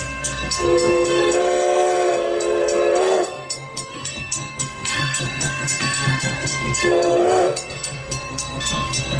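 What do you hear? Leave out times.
Everett Railroad No. 11, an Alco 2-6-0 steam locomotive, sounding its chime steam whistle in repeated long and short blasts in the long-long-short-long pattern of a grade-crossing signal. Between the blasts the engine's exhaust chuffs, with rail clatter and steam hiss, growing as it approaches.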